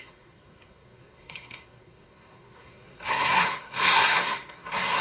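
RC buggy drivetrain whirring as a wheel is turned by hand, in three short spins about a second apart starting about two and a half seconds in: the spur gear, pinion and unpowered 3660 brushless motor turning together. Before that, a couple of light clicks as the motor leads are plugged in.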